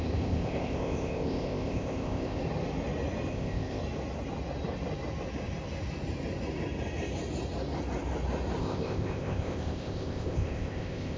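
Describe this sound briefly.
Freight cars of a mixed manifest train rolling past: a steady, loud rumble of steel wheels on the rails.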